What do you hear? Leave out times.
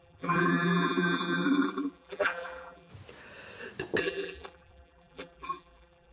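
A woman's burps released into the neck of a latex balloon to inflate it.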